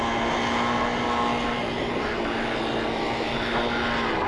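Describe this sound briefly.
City street traffic: motor vehicles running close by.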